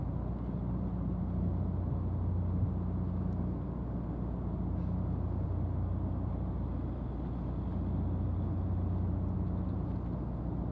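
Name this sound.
engine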